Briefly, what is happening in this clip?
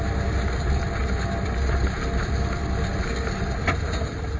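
IMT 539 tractor's three-cylinder diesel engine running steadily under load while pulling a harrow.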